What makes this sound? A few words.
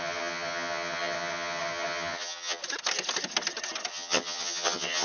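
vacuum cleaner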